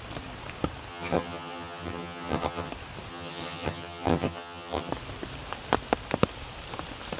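Raindrops and water drips landing on wet stone steps and leaves. Sharp, irregular taps sound over a steady hiss.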